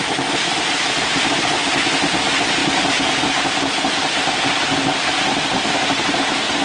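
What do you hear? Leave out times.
An insulation blowing machine runs, pushing loose chopped wheat straw through a hose into a wall cavity: a steady rush of air and fibre over a humming blower.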